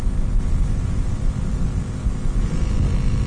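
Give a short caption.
Low, uneven rumble over a steady hum.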